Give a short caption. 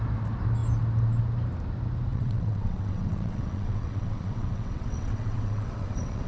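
Car traffic moving through a parking lot, with a steady low hum.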